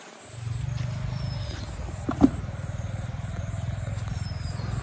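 A steady low rumble with faint high whistles above it and one short sharp knock about two and a half seconds in.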